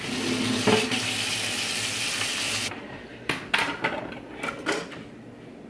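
Kitchen tap running for about three seconds, then shut off abruptly. Several sharp knocks follow as a plastic cutting board is set down on the countertop.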